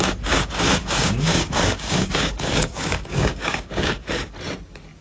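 Long knife sawing through the crust of a loaf of milk and cream bread, a rapid run of scraping back-and-forth strokes that fades out near the end.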